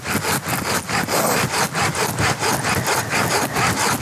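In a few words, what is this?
hand saw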